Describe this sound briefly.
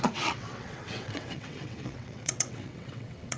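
Typing on a computer keyboard.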